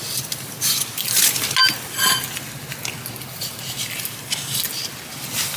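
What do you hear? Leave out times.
Clear plastic food bag crinkling and rustling as it is handled.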